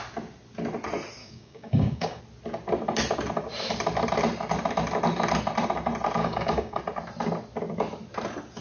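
Pliers and copper wire clicking and rattling against a wall switch as the wire is bent into a loop around its terminal screw: faint, rapid little clicks, thickest in the middle, with a dull knock about two seconds in.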